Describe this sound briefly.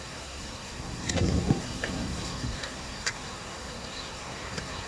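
A wrench on the flywheel nut of a Maytag Model 92 engine, working the nut to line up its cotter-key hole.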